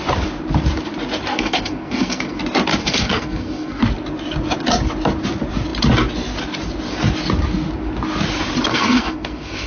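Cardboard helmet box being opened by hand: the sleeve slid off and the flaps pulled open, a series of scrapes, taps and rustles, with a longer sliding rustle about eight and a half seconds in.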